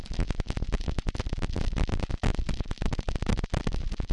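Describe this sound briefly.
Harsh noise wall: a loud, unbroken wall of distorted static, heaviest in the low end and flickering with many brief cut-outs.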